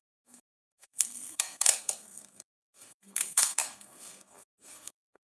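Adhesive tape pulled off its roll in rasping strips and wrapped around cardboard tubes to join them, with two longer, louder pulls about a second and three seconds in and shorter tugs between.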